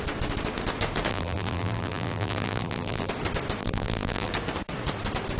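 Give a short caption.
Echolocation calls of a black house bat, brought down into the audible range, heard as rapid trains of dry clicks.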